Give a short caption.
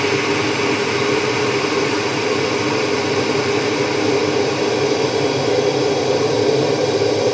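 Water heating in a glass electric kettle beside a stovetop kettle on a portable gas burner.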